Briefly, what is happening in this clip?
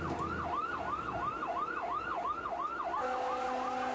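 Fire engine siren: three long wails that rise quickly and fall slowly.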